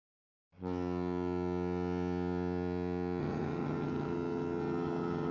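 BIK Karlskoga's ice hockey goal horn: one long, steady, low blast that starts about half a second in and holds at full strength.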